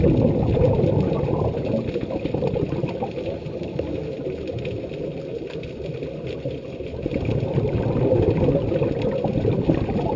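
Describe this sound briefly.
Scuba regulator exhalations heard underwater.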